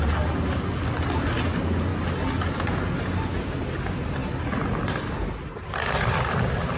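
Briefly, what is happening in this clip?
Steady traffic and outdoor noise at an airport terminal curb.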